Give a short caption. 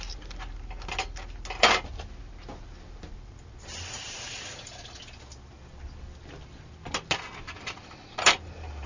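Lobster tails being cut and pried open with kitchen shears and a knife on a metal sheet pan: a handful of sharp clicks and clacks of the tools on the pan and shell.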